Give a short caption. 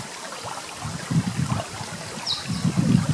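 Shallow river rippling and trickling over rocks, a steady flowing sound.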